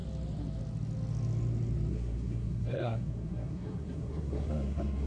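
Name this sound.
dune buggy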